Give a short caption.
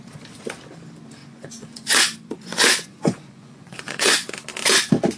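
Ryobi 18V AirStrike 23-gauge headless pin nailer firing pins into shiplap boards: some two dozen sharp snapping shots at irregular intervals, several in quick pairs.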